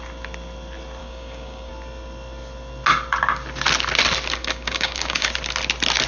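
A sharp click about two and a half seconds in, followed a moment later by a couple of seconds of dense, rapid crinkling and rustling.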